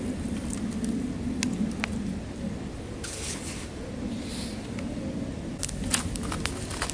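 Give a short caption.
Dry twigs rustling and clicking as they are laid on a campfire lay of split sticks and wood shavings.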